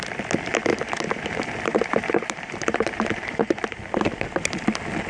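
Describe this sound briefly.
Heavy thunderstorm downpour: a steady hiss of rain with many sharp, irregular ticks of drops striking close by.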